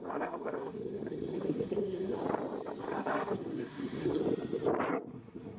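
Wind buffeting the microphone: a loud, continuous low rumble with irregular gusts flaring up every second or so.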